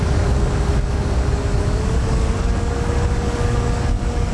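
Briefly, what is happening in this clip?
Onboard sound of a Skywalker FPV plane in flight: heavy wind rush on the microphone over the steady whine of its Rimfire brushless outrunner motor and propeller.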